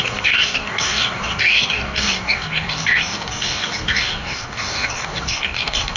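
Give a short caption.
A flock of small birds chirping and squawking continuously in quick, overlapping calls.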